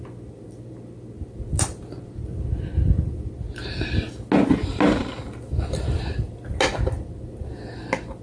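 A metal fork clicking against a plate about five times, the two loudest clicks half a second apart about halfway through, with soft mouth and chewing sounds of someone eating between them.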